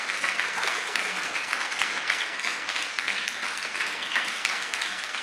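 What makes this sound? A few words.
applause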